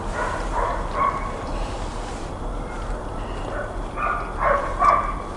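A dog barking in two short runs of about three barks each, one near the start and one about three and a half seconds in.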